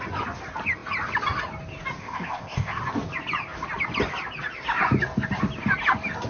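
A flock of market-age broiler chickens calling, with many short, overlapping, falling peeps and clucks and a faint steady hum beneath.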